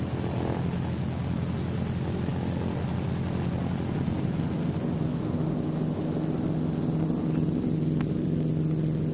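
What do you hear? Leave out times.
Martin B-26 Marauder's twin radial piston engines droning steadily.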